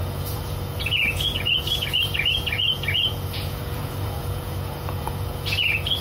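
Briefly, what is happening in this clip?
Sooty-headed bulbul (kutilang) chirping in quick runs of short high notes, four or five runs in all, the later ones tight series of six or seven notes.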